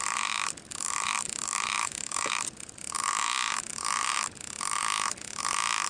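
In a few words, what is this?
engraving tool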